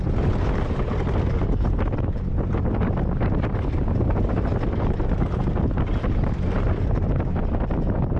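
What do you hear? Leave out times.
Open-top Jeep Wrangler driving across sand, its engine running steadily under heavy wind buffeting on the roof-mounted GoPro's microphone.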